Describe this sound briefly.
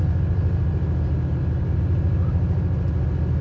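Steady low rumble of a moving road vehicle heard from inside the cabin: engine and road noise while driving at speed.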